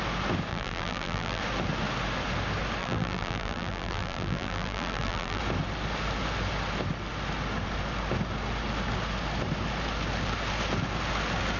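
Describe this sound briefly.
Heavy storm rain pelting a car's roof and windscreen, heard from inside the cabin, over the steady low rumble of the car driving on a wet road.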